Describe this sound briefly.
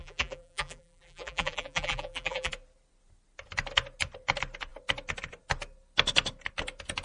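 Typing on a computer keyboard.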